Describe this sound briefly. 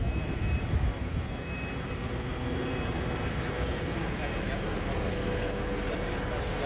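Outdoor ambience on an airport apron: a steady low rumble of wind and distant machinery with indistinct voices of people walking and talking.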